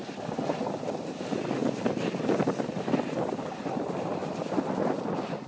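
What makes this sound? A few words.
wind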